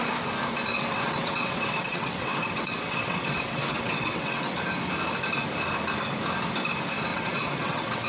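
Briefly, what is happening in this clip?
PP twine (sutli) extrusion line running: a steady, dense mechanical whirr with a few constant high whining tones, the plastic tape feeding through its rollers.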